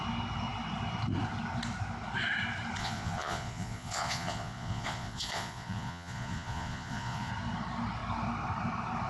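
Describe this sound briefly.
Chrome combination wrenches clicking and clinking against each other and their rack in a metal toolbox drawer as they are handled. The clicks come scattered and irregular.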